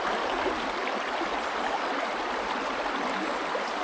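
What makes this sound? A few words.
ambient noise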